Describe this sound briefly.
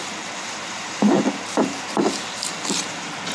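Fillet knife working on a plastic cutting board as the bloodline strip is sliced off a porgy fillet: a series of short, irregular knocks and scrapes of the blade and the wet flesh against the board.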